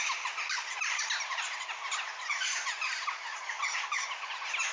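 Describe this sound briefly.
Jackdaws calling: a dense, unbroken stream of short, overlapping calls.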